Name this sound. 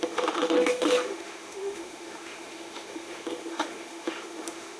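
screwdriver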